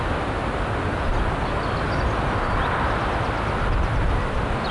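Steady outdoor rumble and hiss, uneven at the low end, with a few faint short high chirps.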